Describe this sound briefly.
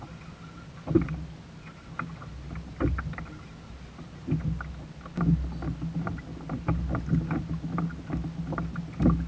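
Irregular knocks and clicks of fishing gear on a plastic sit-on-top kayak, with water moving against the hull, while a fish is reeled in on a conventional rod and reel.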